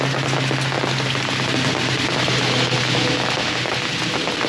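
Heavy rain falling steadily on a fabric canopy overhead, heard as a dense hiss full of separate drop hits. A steady low hum runs underneath and fades out near the end.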